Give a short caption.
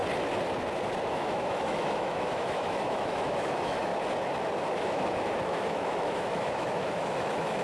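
Freight wagons rolling past at speed close by: a steady rumble of wheels on rail with clickety-clack and a few brief high squeals.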